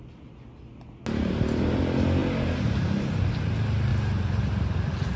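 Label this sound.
street traffic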